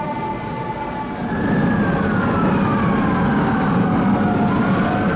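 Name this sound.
siren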